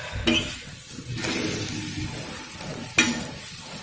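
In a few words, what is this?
frying egg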